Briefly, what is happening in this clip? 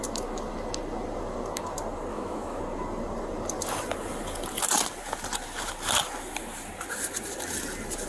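Steady hum inside a patrol car's cabin.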